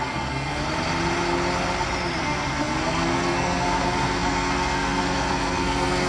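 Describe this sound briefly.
International DT466 turbo diesel engine of a bucket truck running steadily while the boom is worked.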